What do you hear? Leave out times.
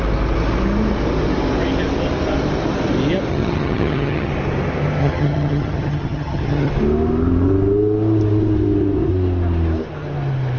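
A bus passes close by with a steady run of engine and road noise.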